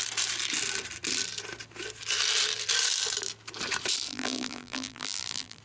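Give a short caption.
A soft red rubber pig toy being cut with scissors and squeezed by hand.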